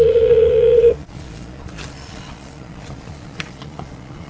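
Steady single-pitch hold tone from a phone on speaker, waiting in the 911 call queue, cutting off about a second in; after it a low background hum, and a sharp click near the end.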